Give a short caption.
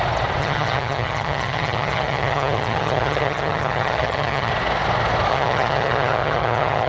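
Mil Mi-24 attack helicopter flying low: a steady, loud beat from its five-blade main rotor over the continuous turbine noise of its twin turboshaft engines.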